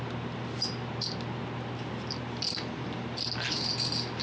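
Steel binder clips being squeezed open and pulled off the edge of a fabric-covered headliner board: a string of short, high clicks at uneven intervals, over a steady low hum.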